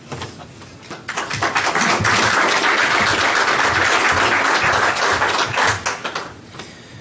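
Audience applauding. The clapping swells about a second in, holds, and dies away near the end.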